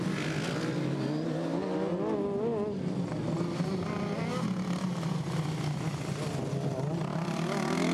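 Engines of racing ride-on lawn mowers running hard on a dirt track, a steady drone whose pitch rises and falls as the mowers accelerate and pass.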